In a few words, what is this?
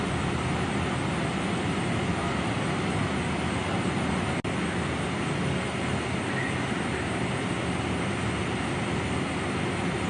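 traffic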